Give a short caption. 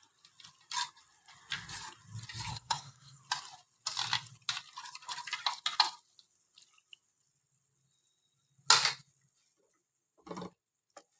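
Thick spinach purée being scraped out of a bowl into a non-stick frying pan.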